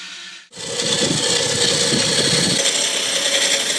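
Wood lathe running while a gouge cuts into a spinning pale-wood spindle blank. A rough, rattly cutting noise sits over the machine's steady running for the first couple of seconds, then the running carries on steadier.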